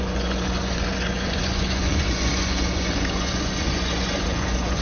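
Fishing boat's engine running steadily at idle, a constant low drone with a faint hum above it and some wind and water noise.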